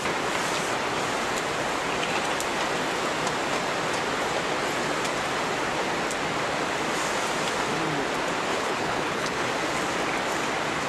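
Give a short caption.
Steady rain falling throughout.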